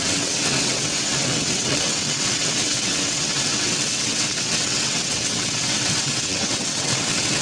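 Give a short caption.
Robotic MIG welding arc burning without a break: a steady hiss with a steady low hum underneath.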